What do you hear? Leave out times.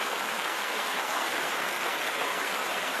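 Steady rush of a fast, shallow river running over rocks.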